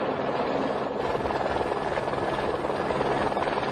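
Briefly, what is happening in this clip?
Steady engine drone: an even rush with low humming tones that does not change.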